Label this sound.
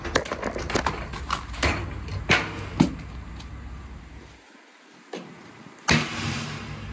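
impacts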